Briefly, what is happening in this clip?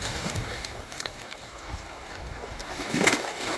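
Shallow lake water sloshing and splashing as a dog wades and paddles through it.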